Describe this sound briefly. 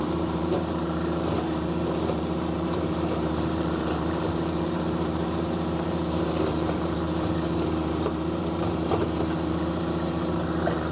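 John Deere 1025R compact tractor's three-cylinder diesel running steadily at working speed while a rear-mounted mower cuts dry corn stalks.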